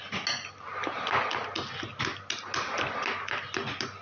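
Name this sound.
spoon and bowl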